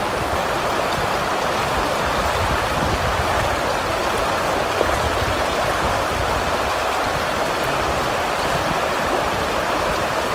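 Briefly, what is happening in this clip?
Steady rushing of a shallow, rocky river, its water running over stones in a riffle.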